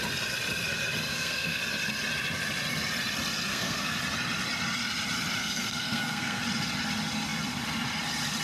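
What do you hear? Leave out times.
J94 0-6-0 saddle-tank steam locomotive 68030 moving slowly: a steady hiss of steam and running noise at an even level.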